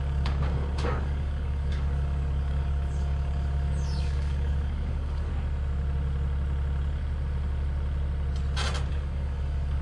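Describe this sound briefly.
Kubota KX040-4 mini excavator's diesel engine running steadily close by.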